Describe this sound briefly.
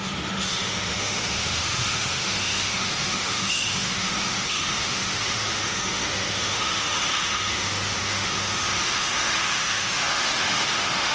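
Forklift engine idling steadily, with a few faint knocks from the panels on its forks being handled.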